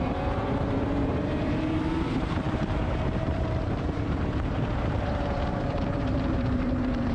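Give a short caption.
Sport motorcycle engine at track speed, its pitch rising and falling several times as the throttle is opened and closed through the corners, over constant wind rush.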